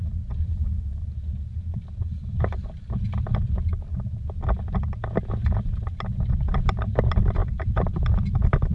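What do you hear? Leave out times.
Inside a vehicle driven fast on a rough dirt road: steady low rumble from the engine and tyres, with constant rattling clicks and knocks from bumps and gravel.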